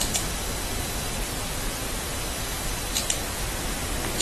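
A few faint computer mouse clicks over quiet room tone: three short double clicks, about a quarter of a second in, a little after three seconds and near the end.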